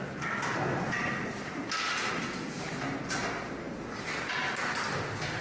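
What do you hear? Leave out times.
Classroom bustle: scattered knocks and rustles of students shifting at desks and handling bags and coats.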